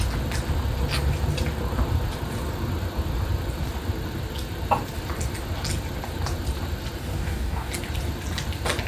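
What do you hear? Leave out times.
Pomeranians chewing and licking grilled beef, close-miked, with scattered small clicks and smacks over a steady low rumble.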